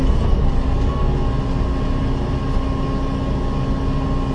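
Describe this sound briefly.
Cat 316E excavator's diesel engine and hydraulics running under digging load, heard from inside the cab: a steady drone with a constant hum.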